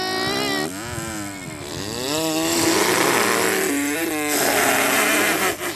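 A boy imitating a motor vehicle engine with his mouth: a held buzzing tone that then swoops up and down in pitch like an engine revving, turning rougher and hissier in the second half.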